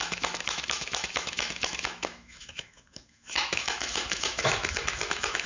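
A deck of oracle cards shuffled by hand: a quick run of card flicks that stops for about a second midway, then starts again.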